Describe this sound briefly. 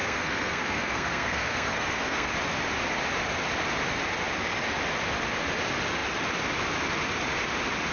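Steady rush of a mountain stream pouring and cascading over boulders.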